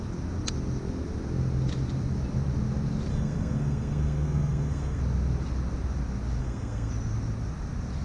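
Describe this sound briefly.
Steady low engine rumble with a hum that shifts in pitch from time to time, like a motor vehicle running nearby, with a few faint sharp clicks.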